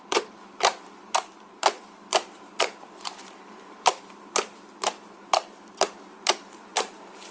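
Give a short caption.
Fingers poking and pressing fluffy snow slime.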